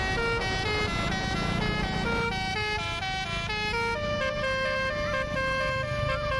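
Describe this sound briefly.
Telolet horn on a Jetbus 3+ coach: a set of multi-tone air horns playing a tune of stepped notes, over the coach's engine and road rumble.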